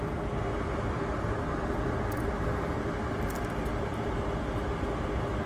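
Steady low rushing noise of a running fan, with a faint steady hum and a few faint light ticks.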